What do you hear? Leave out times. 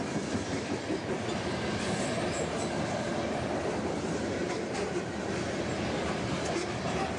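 Union Pacific freight cars (hoppers, boxcars and tank cars) rolling past close by.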